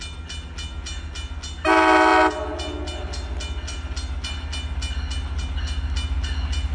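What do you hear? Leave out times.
A diesel commuter train's horn sounds the grade-crossing warning, long, long, short, long, as it approaches, with a crossing bell ringing steadily underneath.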